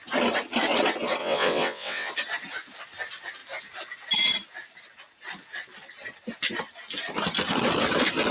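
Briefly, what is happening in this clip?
Ice rattling hard inside a metal cocktail shaker as it is shaken, in several bouts with a short lull, with a few clinks and a brief ringing ping.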